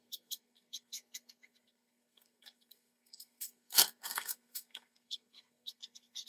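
Marker scribbling on paper: a run of short, quick scratchy strokes, a sharp tap about three and a half seconds in, then a stretch of steady scribbling near the end.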